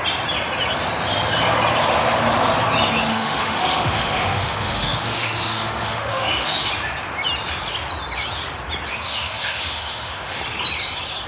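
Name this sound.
jet airliner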